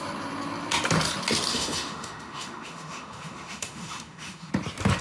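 A small dog playing with an automatic ball-launcher toy and its small ball on a hard wooden floor: two sharp knocks about a second in, scattered lighter clicks after them, and a couple of duller thumps near the end.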